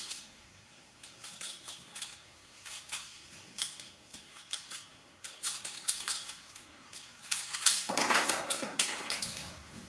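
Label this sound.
Rubik's cube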